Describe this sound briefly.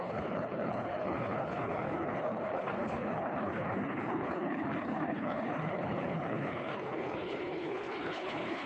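F-35 fighter's single afterburning turbofan engine, loud and continuous as the jet flies past.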